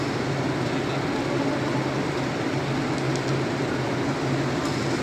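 Steady machine drone with a constant low hum that neither rises nor falls, with a couple of faint clicks, one past the middle and one near the end.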